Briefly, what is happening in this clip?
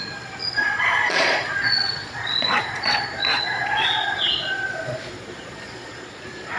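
Roosters crowing now and then, with short high bird chirps, under several sharp knocks of a plastic serving spoon against a bowl and a pot.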